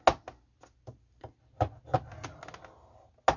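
A scoring tool drawn along the groove of a score board, pressing a fold line into a manila file folder: a soft scrape broken by a string of sharp clicks and taps. The sharpest clicks come about two-thirds of half a second in and just before the end.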